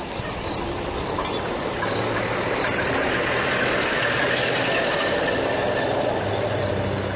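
A vehicle engine running steadily, growing louder in the middle of the stretch and easing off slightly near the end.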